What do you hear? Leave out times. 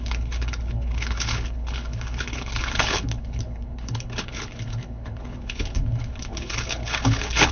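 Foil trading-card pack wrappers crinkling and tearing as they are ripped open by hand, in irregular crackles throughout, over a low steady hum.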